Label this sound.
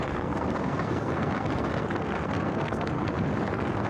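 wind noise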